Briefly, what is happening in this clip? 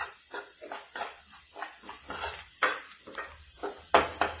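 A spoon scraping and knocking in a non-stick pan as fried onions and spice powders are stirred, in short irregular strokes.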